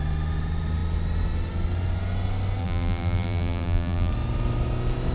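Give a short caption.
Motorcycle engine under way, its pitch climbing and dropping repeatedly as it accelerates and shifts gears.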